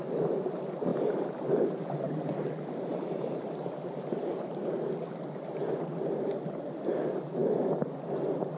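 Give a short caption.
Muffled footsteps on a dirt trail and the jostling of a camera carried while walking.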